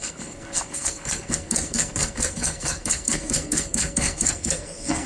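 Metal nut spun by hand down the threads of a steel toilet tank-to-bowl bolt, giving a quiet run of light, quick clicks, about five or six a second.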